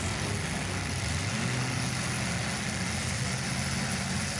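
Engines of several demolition derby cars running together as they drive around the dirt arena: a steady low engine drone whose pitch shifts as they rev.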